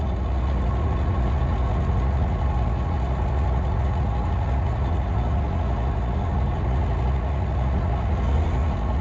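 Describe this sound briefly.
Diesel backhoe engine running steadily under way, heard up close from its hood.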